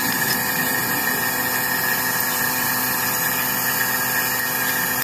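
A steady mechanical hum with a few constant tones, running unchanged throughout.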